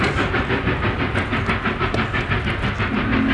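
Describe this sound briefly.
Norfolk & Western 611, a 4-8-4 J class steam locomotive, working hard on the approach: its exhaust chuffs in a fast, even beat that grows louder as it comes closer.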